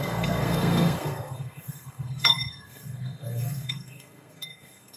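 Metal spoon and fork clinking against ceramic soup bowls while eating noodle soup. There is one sharp, ringing clink about two and a half seconds in, followed by a few lighter taps, with a brief rushing noise at the start.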